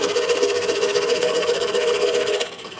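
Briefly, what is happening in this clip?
DeWalt scroll saw running, its fine No. 3 Olson blade cutting a small wooden board along a pattern: a steady buzzing hum.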